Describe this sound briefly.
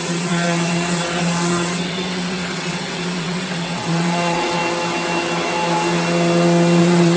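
Electric orbital sander running steadily with a strong hum, sanding the dark old finish off a maple cabinet door down to bare wood before painting.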